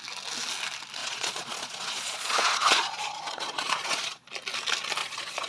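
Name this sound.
plastic wrapping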